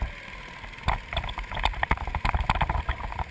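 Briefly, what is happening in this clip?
Go-kart engine running on track, heard from a camera mounted on the kart.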